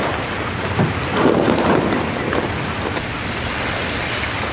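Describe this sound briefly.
Broken lake ice clinking and crackling as pieces knock together and against a canoe, irregular sharp clicks and knocks over a steady wash of water.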